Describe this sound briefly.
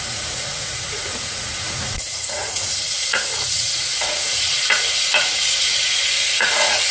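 Whole spices (cumin seeds, black pepper, cloves) sizzling in hot oil in a kadai, with a steady hiss and sharp taps of a spatula on the pan as chopped vegetables are tipped in and stirred.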